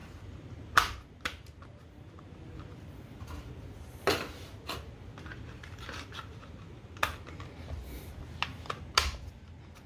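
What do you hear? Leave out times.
Orange plastic solenoid covers being pressed and clipped onto a Mercedes 722.6 transmission valve body: a handful of separate sharp clicks and knocks.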